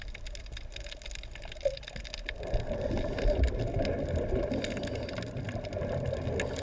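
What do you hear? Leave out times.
Scuba divers breathing through their regulators underwater.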